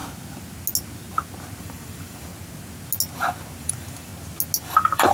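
Scattered clicks of a computer mouse, several in quick pairs, over near-silent room tone.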